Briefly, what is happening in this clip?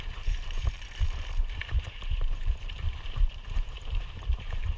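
Mountain bike being ridden over a dirt trail: a continuous low rumble and rattle from tyres and frame on the ground.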